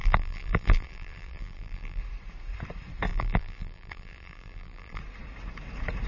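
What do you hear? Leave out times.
Mountain bike riding fast down a dirt singletrack.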